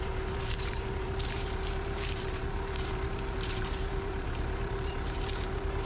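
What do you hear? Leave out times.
Massey Ferguson 65's 3.3-litre four-cylinder diesel engine running steadily.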